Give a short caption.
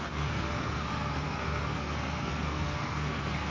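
Motorized outrigger pump boat under way: its engine runs steadily at cruising speed over the rush of water churned along the hull.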